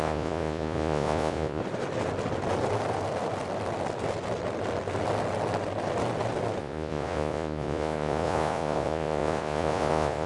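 Wind buffeting the camera's microphone, a steady, heavy rumble that covers everything else.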